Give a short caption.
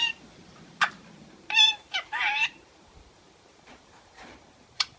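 Indian ringneck parakeet talking and chattering in a string of short phrases with bending pitch.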